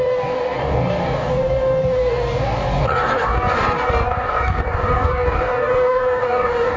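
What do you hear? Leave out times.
Su-25 attack jet's twin turbojet engines whining steadily over rushing air, heard inside the cockpit.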